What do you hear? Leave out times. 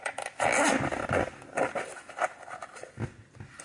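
Zipper on a small zip-around watch travel case being pulled open in several short rasping runs.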